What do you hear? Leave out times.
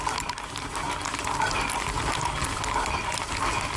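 Dishwasher wash cycle heard from inside the tub: water spraying and splashing steadily over the racks and walls, with a steady whine underneath.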